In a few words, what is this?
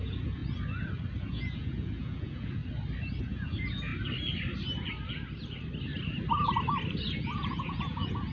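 bird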